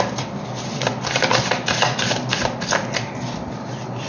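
A deck of tarot cards shuffled by hand: a quick run of soft card clicks and flutters that thins out near the end.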